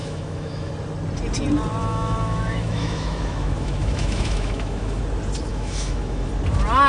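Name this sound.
vehicle engine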